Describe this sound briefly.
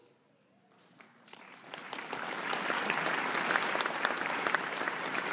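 Audience applauding.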